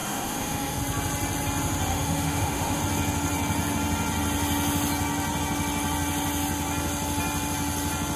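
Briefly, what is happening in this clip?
Handheld rotary tool running steadily with a whine, its small disc bit grinding a piece of clear quartz.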